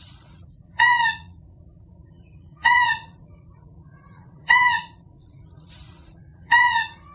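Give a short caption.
Mouse-deer (kancil) hunting lure call.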